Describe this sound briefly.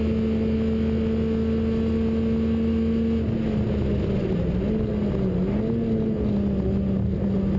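Citroën Saxo VTS's four-cylinder engine heard from inside the cabin under hard track driving.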